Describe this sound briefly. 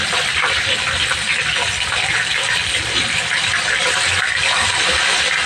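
Chicken pieces frying in hot oil in a wok: a steady loud sizzle full of fine crackling pops as the pieces are laid into the oil and bubble.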